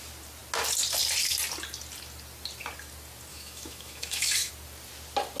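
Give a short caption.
Water splashing and sloshing in short bouts as a cat moves about in water, with a few sharp knocks.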